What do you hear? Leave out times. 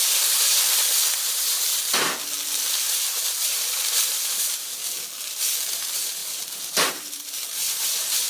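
Shredded cabbage, carrot and jícama with soy sauce sizzling in very hot oil as they are stir-fried and tossed in a wok.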